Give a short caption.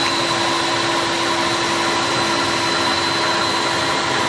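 Electric stand mixer running steadily, its whisk beating cake batter, with a constant motor hum carrying several steady tones.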